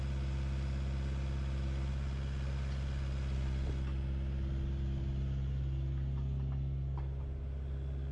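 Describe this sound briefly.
Kubota mini excavator's diesel engine running steadily while its grapple lifts and swings logs. The engine note briefly drops in pitch a few times as the hydraulics are worked.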